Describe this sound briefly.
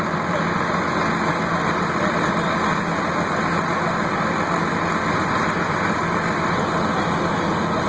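Fire truck engines running steadily: a continuous low drone with a steady hum under it, from apparatus working the fire.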